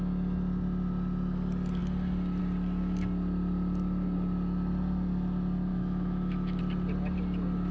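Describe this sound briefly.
A boat's engine running steadily at constant speed: an even hum with a strong low tone, with a few faint clicks over it.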